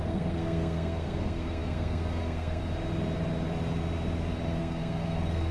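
Piper PA-28's freshly overhauled piston engine and propeller droning steadily at climb power just after takeoff, heard from inside the cockpit.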